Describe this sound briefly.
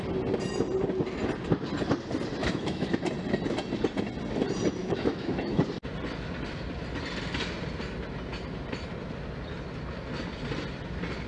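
Freight train of railway tank cars rolling past close by, steel wheels clicking over the rail joints.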